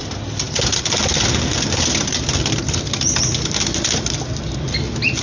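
Doves fluttering and flapping their wings inside a wire cage as a hand reaches into their nest bowl, with irregular rustling and light rattling of the cage.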